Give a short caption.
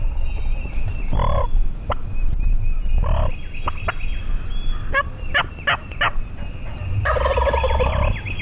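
Wild turkey gobbler (longbeard) gobbling from its roost.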